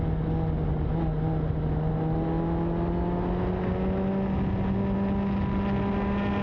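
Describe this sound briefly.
Onboard sound of a Formula Speed 2.0 open-wheel race car's engine pulling under throttle.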